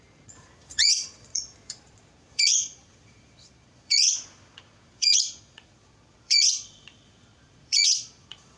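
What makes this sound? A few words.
lovebird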